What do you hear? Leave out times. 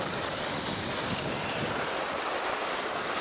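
Steady rushing wind noise buffeting the camcorder's microphone.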